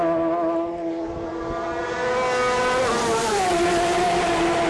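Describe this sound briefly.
Racing motorcycles at full speed on the TT road course, about 140 mph, the engine note loud and steady.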